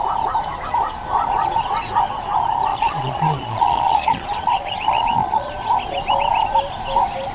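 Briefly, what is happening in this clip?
A steady chorus of frogs and birds.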